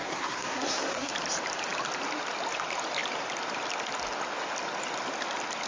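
Tap water running steadily into a sink, with faint small splashes.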